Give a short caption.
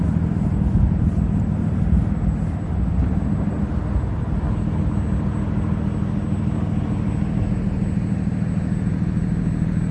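Street traffic.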